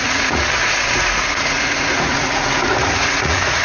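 Sliced okra, ivy gourd and onion sizzling in coconut oil in a nonstick frying pan as they are stirred with a spatula, with a few soft knocks of the spatula against the pan.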